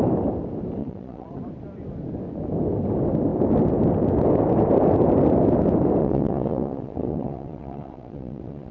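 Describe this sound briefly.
Wind rushing over a helmet-mounted camera's microphone on a mountain bike descent of a dirt trail.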